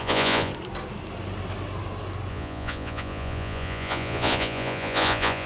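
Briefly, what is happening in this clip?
Werner extension ladder sliding and scraping against a van's roof rack as it is pulled down, in several short rattling bursts over a steady low rumble.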